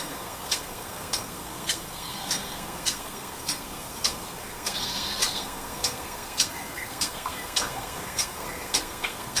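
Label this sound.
ticking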